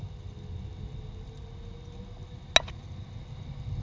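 Steady low rumble inside the cockpit of a Dassault Falcon 50EX business jet as it rolls along the runway after landing. A single sharp click comes about two thirds of the way in.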